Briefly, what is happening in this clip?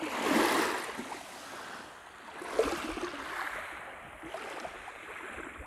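Small waves from a calm sea lapping and washing up on a sandy shore.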